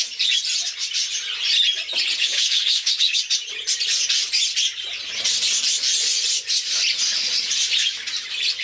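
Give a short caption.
A flock of budgerigars chattering loudly and without a break, many birds calling at once in a dense wash of short chirps and warbles.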